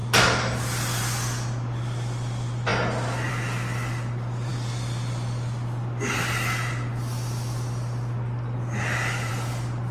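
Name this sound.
breathing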